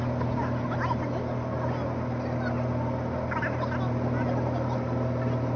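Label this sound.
boat engine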